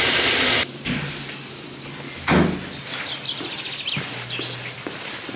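Tap water running hard into a plastic bucket of soapy water, cutting off about half a second in. A single loud thump follows near the middle, then quiet outdoor background with faint bird chirps.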